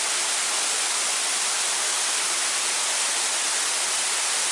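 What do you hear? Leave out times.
Waterfall pouring down a tall rock face and splashing onto rocks: a steady, even rush of falling water, mostly high-pitched.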